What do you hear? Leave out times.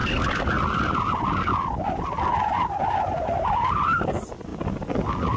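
Small electric motor of an H126 mini RC boat whining, its pitch wandering up and down as it runs.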